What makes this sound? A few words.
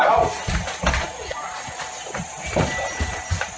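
child voice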